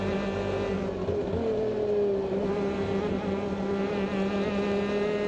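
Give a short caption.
Stock Honda superkart two-stroke racing engines running hard at high revs on track, a loud buzzing note that drifts slowly down and up in pitch through the corners.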